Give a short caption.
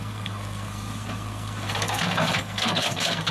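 JCB backhoe loader's diesel engine running steadily while its rear digging bucket works through rocky soil.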